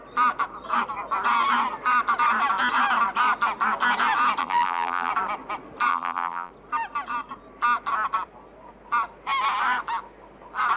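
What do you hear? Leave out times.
A flock of geese honking, many calls overlapping.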